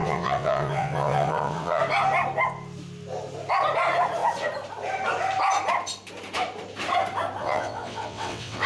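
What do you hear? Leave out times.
A pack of dogs barking and yipping over one another in short, overlapping calls.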